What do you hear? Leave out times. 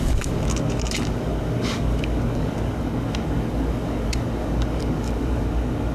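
A young northern mockingbird giving short, harsh clicking calls, about a dozen spread unevenly, over a steady low hum.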